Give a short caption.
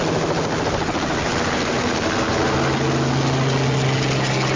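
Light two-bladed helicopter lifting off and climbing away, its rotor beating and engine running steadily and loud throughout.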